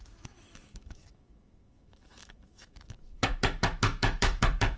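A quick, even run of about ten sharp taps, some six a second, starting about three seconds in and stopping just before the end, after a few faint handling sounds.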